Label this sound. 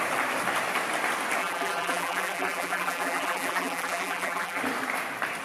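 audience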